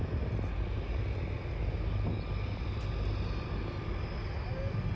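Steady low engine rumble with no change in pitch, mixed with wind buffeting the microphone.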